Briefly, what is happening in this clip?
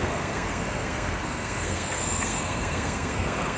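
Outdoor town-square ambience: a steady low rumble with a couple of faint brief knocks.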